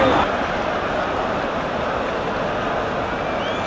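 Steady noise from a football stadium crowd, a dense wash of many distant voices with no single sound standing out.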